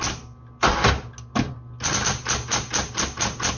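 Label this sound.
typewriter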